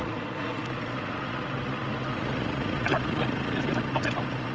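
Metal lathe switched on and running: its electric motor and spindle start abruptly and settle into a steady hum, with a few light clicks about three and four seconds in.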